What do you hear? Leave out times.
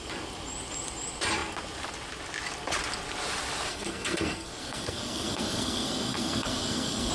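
Cooking at a gas camp stove: scattered clinks and knocks of a metal pot, lid and utensils.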